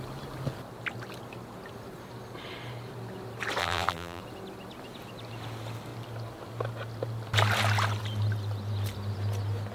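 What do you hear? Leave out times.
Scattered rustling and handling noises from cleaning a ground squirrel on a bag.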